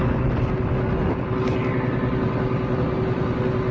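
Fishing boat's engine running steadily at a constant pitch.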